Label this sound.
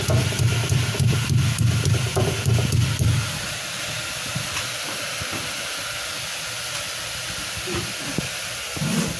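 mortar and pestle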